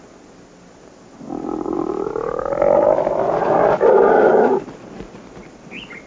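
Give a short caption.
Spotted hyena growling over its kill.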